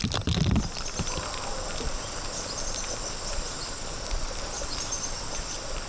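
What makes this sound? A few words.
seed packet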